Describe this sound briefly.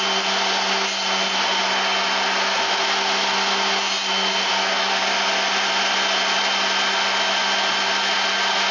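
Bench-top SRD drill pointer's electric motor switching on and spinning up to a steady hum and whine, with a drill bit being ground on its wheel and a few brief sharper scrapes.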